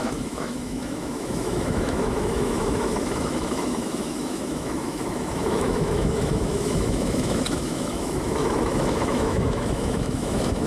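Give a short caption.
Mountain bike rolling fast down a rough dirt trail: tyres rumbling over the ground and the bike rattling continuously, with a few brief lulls.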